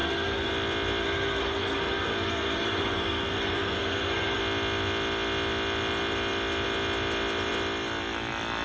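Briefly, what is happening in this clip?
Glow-worm Easicom3 28c gas combi boiler running under test, its burner fan giving a steady hum with several held tones, being turned down from maximum to minimum rate.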